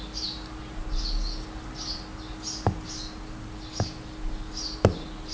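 Stylus tip in a nib cover scribbling back and forth on a phone's smooth glass screen: soft, slightly squeaky rubbing strokes, about two a second, with three sharp taps of the tip in the second half.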